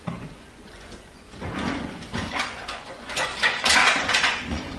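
Kitchen items clattering as they are handled below the counter: a run of clicks and knocks, loudest about four seconds in.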